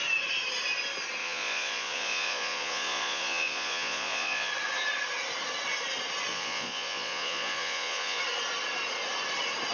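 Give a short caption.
Train wagons rolling past, their wheels squealing in many high, wavering tones that slowly slide up and down over a steady rolling rumble.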